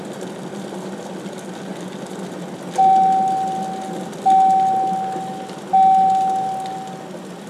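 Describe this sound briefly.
KitchenAid electric glass kettle heating water near the boil with a steady low noise.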